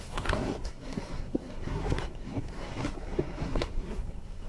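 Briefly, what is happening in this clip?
Shaved ice crunching as it is bitten and chewed, with the crackle of the ice being scooped and squeezed by hand; a dense, unbroken run of small crunches and clicks.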